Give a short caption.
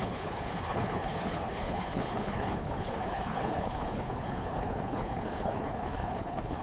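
Steady rushing road and tyre noise from a 2011 Toyota 4Runner driving along, heard up close under the front suspension beside the front tyre.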